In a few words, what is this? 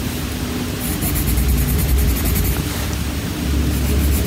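writing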